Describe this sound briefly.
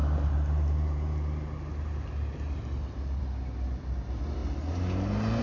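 Car engine running steadily.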